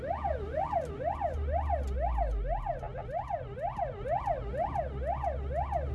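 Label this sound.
siren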